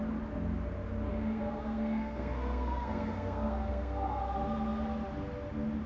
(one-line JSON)
{"title": "Dywity, Polska - Shrovetide in village cultural center", "date": "2013-02-09 18:51:00", "latitude": "53.83", "longitude": "20.47", "altitude": "121", "timezone": "Europe/Warsaw"}